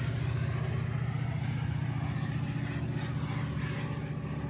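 Metra diesel passenger locomotive at the rear of its bilevel commuter train passing close by: a steady, pulsing low engine drone over the rush of the train, slowly fading as it moves away.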